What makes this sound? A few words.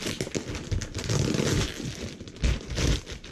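plastic bag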